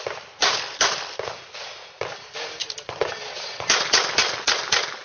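Handgun fired in a practical pistol stage: about a dozen sharp shots, a few spaced singly and in pairs, then a fast string of five near the end.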